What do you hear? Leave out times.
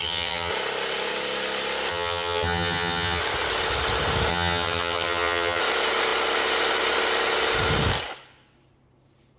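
Makita DUX60 cordless brushless multi power head's motor running with no load.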